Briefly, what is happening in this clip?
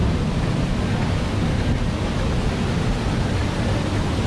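Waterfall: a steady, loud rush of falling water.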